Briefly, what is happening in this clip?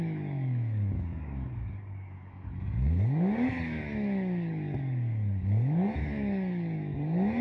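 Turbocharged 2JZ-GE straight-six in a Lexus IS300 (NA-T conversion with a Pulsar GTX3584RS turbo) free-revving while parked. There are about nine quick blips, each shooting up and falling back toward idle, and a thin high whistle falls away slowly after several of them.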